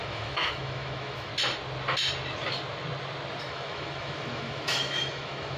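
Sharp clinking taps: single ones about a half and one and a half seconds in, another just after, then a softer short rattle about four and a half seconds in, over a steady low hum.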